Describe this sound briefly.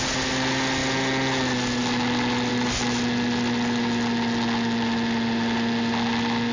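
Electric brushless motor and propeller of a Mini Skywalker RC plane, a loud steady whine heard from on board.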